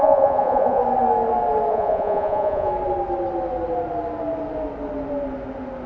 Valparaíso, Chile - sirens
Valparaiso, sudden alarm, sirens, not clear if it was a test. heard at the open 1st floor window
(Sony PCM D50